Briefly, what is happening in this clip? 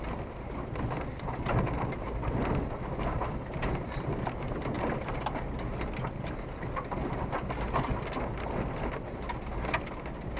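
Cabin sound of an off-road SUV crawling over a rough, stony dirt track.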